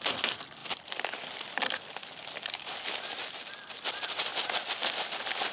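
Paper packet of Korean army hardtack (geonbbang) crinkling as it is handled and opened, then, about three and a half seconds in, the small dry biscuits poured into a plastic bowl: a dense, fast rattle of pieces clattering into it.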